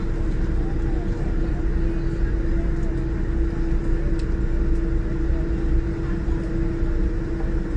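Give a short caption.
Steady low rumble with a constant hum inside the cabin of a Boeing 787-9 on the ground after landing, with faint passenger murmur underneath.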